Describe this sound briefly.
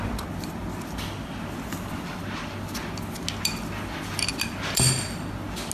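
Chrome-plated forged steel sockets clicking and clinking against a 1/2-inch drive flex-head socket handle as they are pushed onto and pulled off its drive square. Scattered sharp metal clicks.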